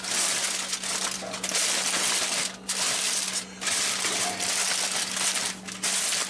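Aluminium foil crinkling as hands crumple and press it into shape, in a run of bursts with brief pauses between.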